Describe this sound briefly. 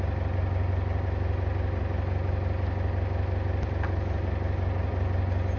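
Fishing boat's engine running steadily, a low, even hum that does not change.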